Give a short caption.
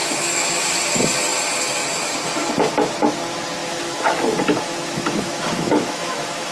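Scattered knocks and clicks as carved wooden pieces and a steel square are handled and set down on a wooden workbench.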